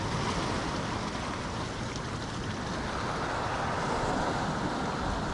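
Sea surf washing and foaming over coastal rocks: a steady rushing noise that swells a little past the middle.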